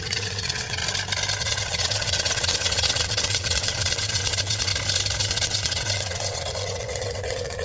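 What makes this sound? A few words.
car engine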